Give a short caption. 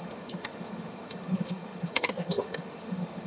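Small plastic clicks and taps from the parts of a Kyocera toner cartridge's drum unit being handled and fitted by hand. The clicks are scattered and irregular.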